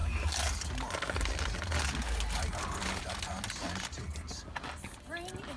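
Handling noise: camouflage-print fabric rubbing and rustling against the phone's microphone, with scattered small clicks, over a steady low hum.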